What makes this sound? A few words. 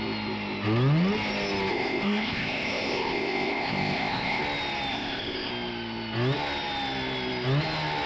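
ATV engine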